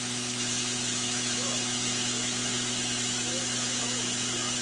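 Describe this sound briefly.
BR Standard Class 4MT 2-6-0 steam locomotive standing with steam hissing steadily.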